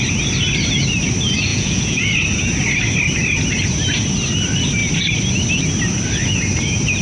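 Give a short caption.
Dawn-chorus-like mix of many small birds chirping and whistling continuously, the calls overlapping with many short downward-sliding notes, over a constant high-pitched drone.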